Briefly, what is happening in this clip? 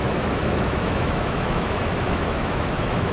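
A large waterfall's water falling and crashing without a break: a steady, dense rush, heaviest in the low range.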